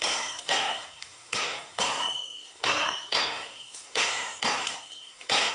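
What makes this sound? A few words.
forging hammer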